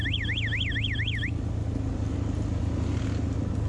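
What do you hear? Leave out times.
Motorcycle engine running steadily while riding.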